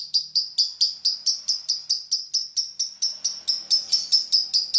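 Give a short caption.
Lovebird ngekek: a few short chirps.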